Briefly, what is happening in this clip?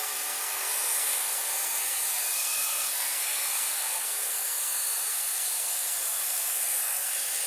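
DeWalt D28730 14-inch abrasive chop saw (2300 W motor) cutting through 5 mm-thick steel angle iron: a steady, loud grinding of the abrasive wheel on steel with a high motor whine.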